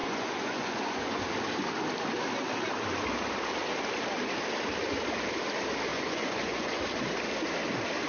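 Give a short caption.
Steady rush of a flowing stream.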